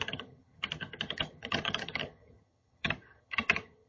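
Typing on a computer keyboard: runs of quick keystrokes for about three seconds, then, after a short pause, two brief bursts of keys.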